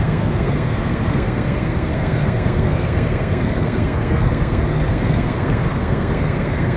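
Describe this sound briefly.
Road and traffic noise from a moving vehicle.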